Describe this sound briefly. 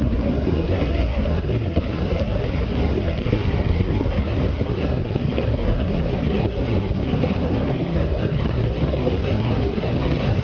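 2004 Infiniti G35 coupe's 3.5-litre V6 running hard under track driving, heard from inside the cabin over a dense roar of wind and road noise.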